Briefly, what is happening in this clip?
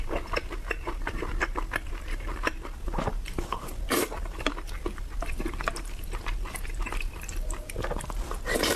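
Close-miked eating sounds: wet chewing and lip-smacking of a mouthful of braised pork and rice, a dense run of small clicks.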